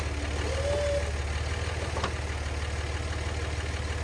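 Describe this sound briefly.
Vehicle engine idling steadily.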